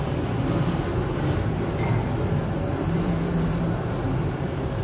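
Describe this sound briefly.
Handle-It MR3000 mobile robot stretch wrapper running its automatic wrap cycle, its motors humming steadily as it drives around a pallet.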